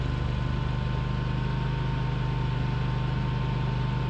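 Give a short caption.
Engine and front-mounted snowblower running steadily under load while throwing snow: a constant low drone with a steady whine on top.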